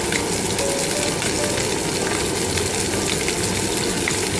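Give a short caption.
Minced horse mackerel namerou frying in oil in a pan as sanga-yaki: a steady sizzle with scattered sharp pops.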